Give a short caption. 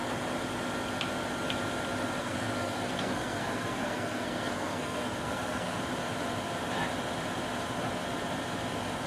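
Steady mechanical hum of a 2006 Land Rover LR3 standing still as its air suspension tries to raise it off the bumpstops, with the compressor pumping air.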